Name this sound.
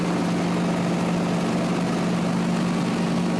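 aircraft engine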